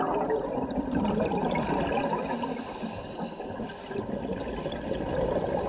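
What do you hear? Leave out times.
Scuba diver breathing through a regulator underwater.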